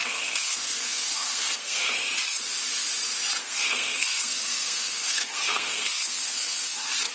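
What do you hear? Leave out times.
CNC plasma cutter's arc hissing loudly as it cuts small round holes in stainless steel sheet.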